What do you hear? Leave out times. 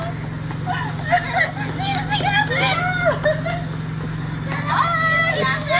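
Excited high-pitched voices of a young child and a woman calling out in short bursts.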